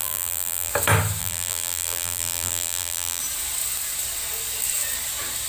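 A paratha shallow-frying in oil on an iron tawa, with a soft steady sizzle. One sharp knock about a second in.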